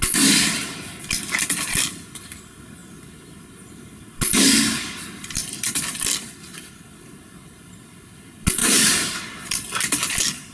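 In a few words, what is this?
air rifle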